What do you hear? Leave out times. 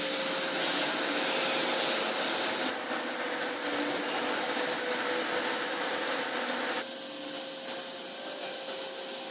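CNC lathe running a cycle with coolant spraying: a steady rushing hiss of coolant over machine noise, with a steady mid whine and a higher whine.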